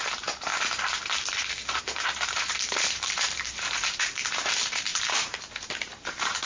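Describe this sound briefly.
Plastic packaging crinkling and rustling in irregular handfuls as the parts of a Beyblade Burst booster pack are unwrapped.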